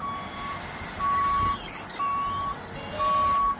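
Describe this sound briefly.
Forklift running, its engine humming.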